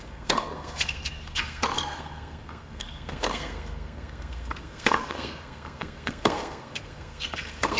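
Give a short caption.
Tennis rally: rackets strike the ball back and forth, with ball bounces in between.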